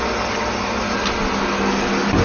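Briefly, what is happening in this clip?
Electric mixer whipping egg whites for marshmallow, a steady hum.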